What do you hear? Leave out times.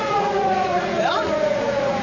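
A fire engine siren.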